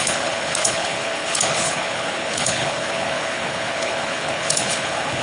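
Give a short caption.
Computer mouse button clicking: about a dozen single sharp clicks at irregular intervals, over a faint steady hum.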